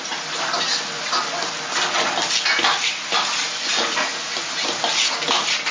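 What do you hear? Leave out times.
Metal ladle scraping and clanking against a wok in quick, irregular strokes as a big batch of fried rice is stir-fried, with the rice sizzling underneath.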